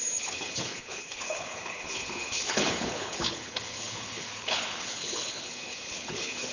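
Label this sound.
production machine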